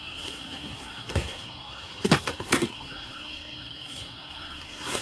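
Vinyl LP jackets being flipped through in a plastic crate, with sharp knocks and slaps of the sleeves, the loudest two around the middle and more near the end. Behind it a steady high buzz runs on, and a rapid high trill sounds twice.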